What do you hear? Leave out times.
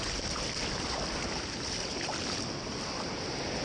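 Foaming surf rushing and splashing around a kayak's hull as it is pushed along by a breaking wave, with wind on the microphone; a steady, even rush with no distinct splashes standing out.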